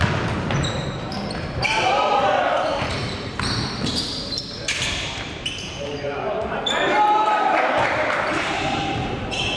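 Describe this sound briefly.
Basketball bouncing on a hardwood gym floor during a game, with many short sharp impacts, mixed with indistinct shouts and calls from players, all echoing in a large gym.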